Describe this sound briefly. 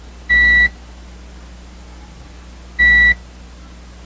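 Multimeter continuity beeper sounding in short beeps of one steady high tone, about nineteen at irregular intervals, some longer than others, as the probe is touched pin by pin along a graphics card's PCIe edge connector. Each beep marks a pin that reads as connected while the lines are checked for an open, dead one.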